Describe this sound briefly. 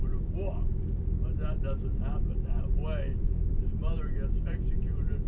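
Steady low engine and road drone of a moving vehicle, with indistinct talking over it throughout.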